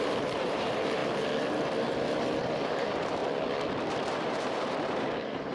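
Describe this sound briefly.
Engines of several minimidget race cars running together on a dirt oval: a continuous, loud drone whose pitch rises and falls as the cars lap.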